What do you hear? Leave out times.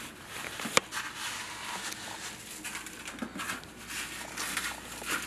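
Hands pressing a battered snapper fillet into dry panko breadcrumbs in a plastic tub: the crumbs rustle and crunch in short scratchy strokes.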